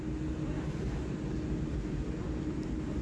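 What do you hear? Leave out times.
Taiwan Railway EMU3000 electric multiple unit standing at an underground platform, its onboard equipment giving a steady hum over a low rumble.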